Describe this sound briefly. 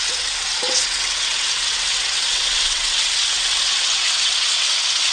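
Marinated chicken pieces frying in hot oil with onions in a stainless steel pan: a steady sizzle.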